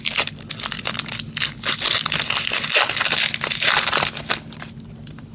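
Foil wrapper of an Upper Deck hockey card pack being torn open and peeled back, a dense run of sharp tearing and crinkling crackles that stops about three-quarters of the way through.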